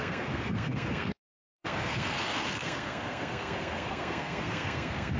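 Churning river water rushing below a dam's open spillway gates: a steady loud rush of water, with wind buffeting the microphone in gusts. The sound cuts out for half a second about a second in.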